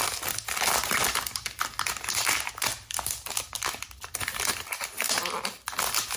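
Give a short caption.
Foil trading card pack being torn open and crinkled by hand: an irregular run of crackling and tearing of the metallic wrapper as the cards are pulled out.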